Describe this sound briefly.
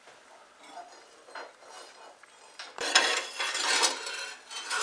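Baking pans knocking and scraping against the brick floor of a wood-fired bake oven as the loaves are handled and pulled out: a few light knocks.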